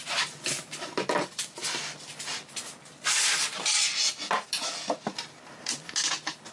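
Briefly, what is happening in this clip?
Laminated chipboard cabinet panels being handled and fitted together on a wooden workbench: repeated knocks and clatter of board against board and bench, with stretches of scraping and rubbing as panels slide into place.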